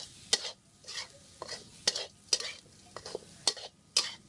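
Metal spatula scraping and turning minced meat and curry paste around a hot metal wok while stir-frying, in quick strokes about two a second.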